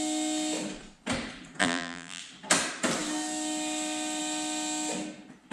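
Electric fuel pump of a fuel-injection conversion priming on key-on, running with a steady whine for about two seconds and then stopping, twice, with sharp clicks between the runs. The fuel lines and filter are being filled before the first start.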